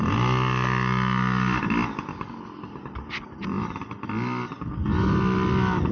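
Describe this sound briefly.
Small dirt bike engines running on a dirt track.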